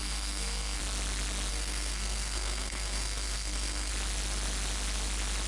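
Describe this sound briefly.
Computer mouse clicks.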